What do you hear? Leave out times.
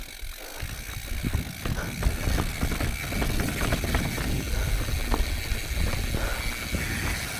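Mountain bike rolling down rocky slickrock, its tires knocking over rock steps while the chain and frame rattle and the rear hub ticks as it coasts.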